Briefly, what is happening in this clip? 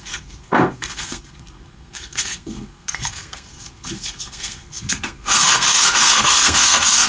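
Hand sanding a wooden block with a sanding block.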